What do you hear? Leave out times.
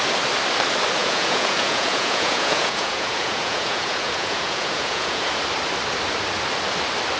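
Rushing water of a mountain stream.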